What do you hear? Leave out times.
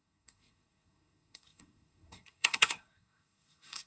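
Scattered clicks of computer keys and mouse buttons.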